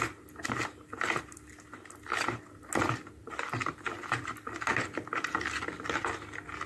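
A spoon stirring spices into thick yogurt in a bowl: irregular soft wet scrapes and clicks of the spoon against the bowl, the sharpest knock a little after two and a half seconds in.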